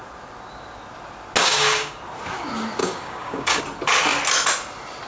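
A single shot from a break-barrel air rifle, plausibly the Stoeger RX20 S2 Suppressor: a sharp crack about one and a half seconds in that rings briefly. About three seconds in comes a run of short clicks and clunks.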